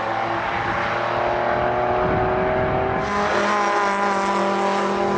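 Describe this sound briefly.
Historic race cars passing on the circuit one after another, engines revving up and dropping pitch at each gear change or new car.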